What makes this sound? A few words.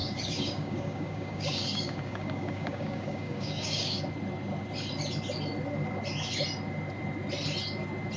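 bird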